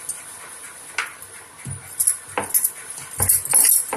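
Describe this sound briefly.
Glass bangles clinking and jingling on the wrists while a wooden rolling pin rolls out buckwheat dough on a marble board.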